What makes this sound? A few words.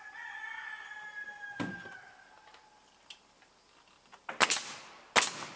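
nail gun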